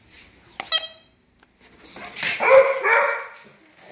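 A dog barking in a drawn-out, broken run from about two seconds in, after a sharp click with a brief ringing tone about a second in.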